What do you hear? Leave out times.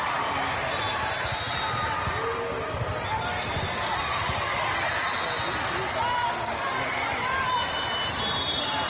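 Hubbub of a large volleyball hall: many overlapping voices of players and spectators, volleyballs being hit and bouncing, and several short whistle blasts from referees on the courts around.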